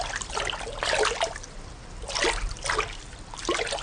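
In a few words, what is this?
water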